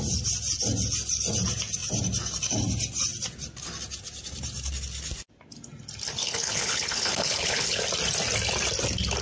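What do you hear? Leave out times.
Wire brush scrubbing rust off a steel pistol's frame and slide.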